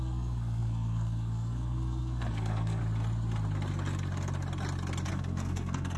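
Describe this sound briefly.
Yanmar YTB800 mini excavator's diesel engine running under working load, its pitch dipping and rising several times as the hydraulics dig and swing.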